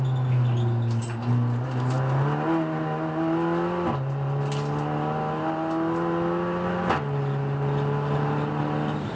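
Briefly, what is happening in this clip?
Audi TT race car's engine at full throttle on track, heard from inside the cabin.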